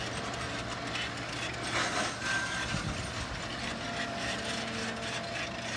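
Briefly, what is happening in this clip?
Caterpillar 973 track loader's diesel engine running steadily as it works, with occasional sharp knocks and clanks from the bucket and tracks.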